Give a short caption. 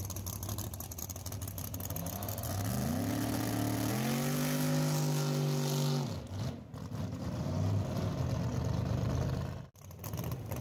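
Drag-racing car engines accelerating, their pitch climbing in steps as they shift through the gears, over a steady engine drone.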